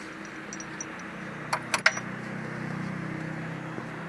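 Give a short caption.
Steady low mechanical hum.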